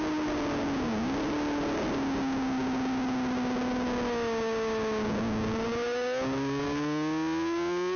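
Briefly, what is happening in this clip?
Suzuki GSX-R600 inline-four race engine heard onboard at race pace: its pitch climbs through the revs in steps.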